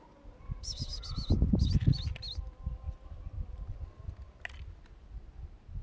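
A quick run of high, wavering bird chirps about a second in, over low thuds and scuffing as an aluminium food tray is picked up and moved over stone paving.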